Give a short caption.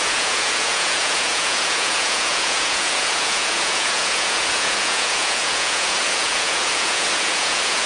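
Intense rain falling steadily on mango, papaya and other trees, an even, constant hiss with no separate drops or gusts standing out.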